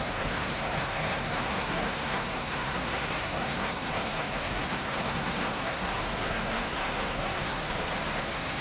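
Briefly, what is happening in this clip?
Engine-driven corn sheller running steadily under load, its small stationary engine and threshing drum making a constant mechanical din, with the hiss of shelled corn kernels pouring down the chute.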